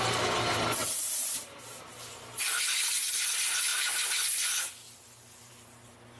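Vertical milling machine spindle running, then stopping about a second in. A compressed-air blow gun then blasts chips off a freshly milled cam gear, first in a short burst, then in a longer one of about two seconds.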